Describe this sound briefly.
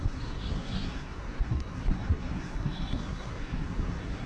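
Wind buffeting the microphone in uneven gusts, over a steady wash of road traffic.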